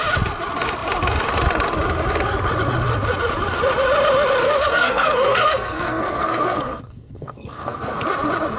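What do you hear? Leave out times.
Radio-controlled rock crawler's brushless electric motor and geared drivetrain whining as the truck crawls over rock.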